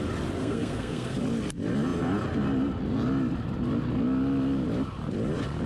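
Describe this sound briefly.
Dirt bike engine heard from the bike itself under hard throttle in an off-road race, its pitch constantly rising and falling as the rider accelerates and backs off.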